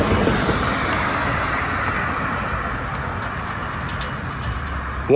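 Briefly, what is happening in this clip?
Outdoor street background.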